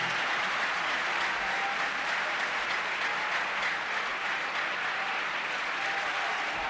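Large live concert audience applauding, loud and steady, with a few faint instrument notes barely showing through.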